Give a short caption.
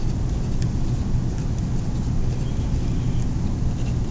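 Pen writing on paper: faint, short strokes scattered through, as letters are written one after another, over a steady low hum.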